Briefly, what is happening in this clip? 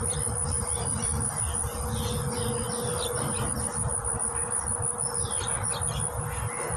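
Insects trilling without a break, a high, rapidly pulsing buzz, over a steady low hum and a low rushing background noise, with a few short chirps scattered through.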